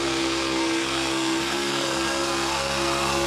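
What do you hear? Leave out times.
Pro stock two-wheel-drive pulling truck's engine running at high revs under full load as the Chevrolet pickup drags the sled.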